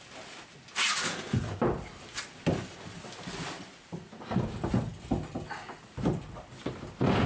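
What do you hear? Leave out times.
A plastic fresh water tank being set down and shoved into a wooden floor framework: about a dozen irregular knocks and thumps.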